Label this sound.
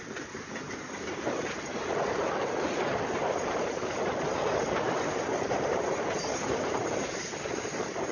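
freight train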